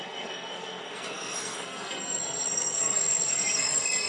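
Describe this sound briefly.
GB Railfreight Class 66 diesel locomotive and its train of container wagons passing at close range, a steady rolling noise with a few held tones.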